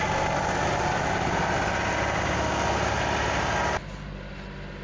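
John Deere 2038R compact tractor's three-cylinder diesel engine running steadily under load. The sound drops off abruptly about four seconds in, leaving a much fainter background.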